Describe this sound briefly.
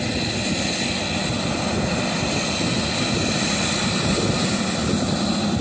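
Twin Pratt & Whitney PT6A turboprop engines of an N219 aircraft running on the ground: a steady high turbine whine over a low propeller drone.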